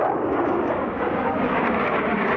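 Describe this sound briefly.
SR-71 Blackbird's twin J58 jet engines during a low, high-speed pass.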